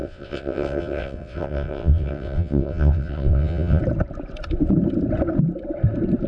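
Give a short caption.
Muffled water sloshing and gurgling around a camera held underwater, a steady rushing with scattered small clicks and knocks and a few brief lulls.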